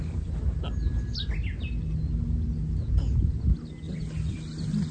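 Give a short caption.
Outdoor ambience of wind buffeting the microphone as a low rumble.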